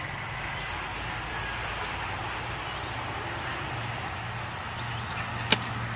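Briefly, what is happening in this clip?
A steady low hum of outdoor background noise.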